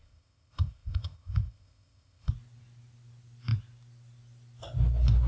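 Computer mouse clicks, about seven of them at uneven intervals, as panels are dragged and resized. About four and a half seconds in, a low steady hum of background noise comes up, with one more click shortly after.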